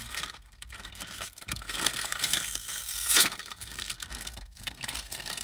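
Foil-lined Doritos chip bag crinkling and tearing as it is bitten open, with the loudest crackle about three seconds in.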